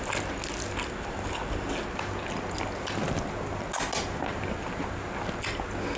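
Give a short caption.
Close-up chewing and lip-smacking of soft, wet food (rice, beef rendang and raw oyster), with scattered short wet mouth clicks and a few louder smacks.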